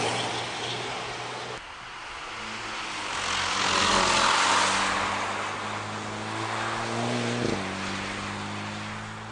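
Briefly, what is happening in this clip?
A Hyundai Kona N's 2.0-litre turbocharged four-cylinder engine driven hard past on a track: three pass-bys that each swell and fade, the first cut off abruptly.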